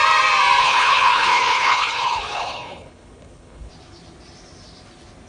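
A crowd of children cheering and shouting together: many voices at once, sinking a little in pitch as the cheer fades out a little over two and a half seconds in.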